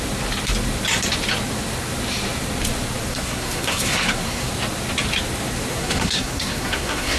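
Irregular light clicks, taps and brief scrapes of wires and small hand tools being handled on a workbench.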